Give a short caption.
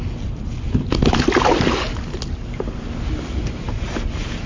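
Low wind and water rumble on the microphone from a kayak.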